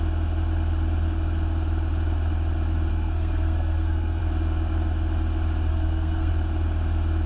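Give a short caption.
Piston engine and propeller of a single-engine light aircraft, heard inside the cabin as a steady, loud drone in flight.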